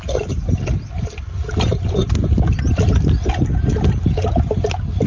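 A wooden churning stick twirled back and forth in a clay pot of curd and water, sloshing and splashing in quick, irregular strokes as the curd is churned into buttermilk.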